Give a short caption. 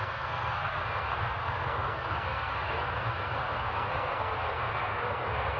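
Boeing 757-200 freighter's Rolls-Royce RB211 jet engines during the landing rollout: a steady, loud rushing noise with a low rumble beneath.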